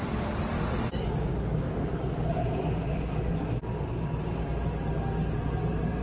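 Steady low rumble of a moving metro train heard from inside the car, with faint high tones running over it. It starts after a cut about half a second in; before that there is a brief stretch of street noise.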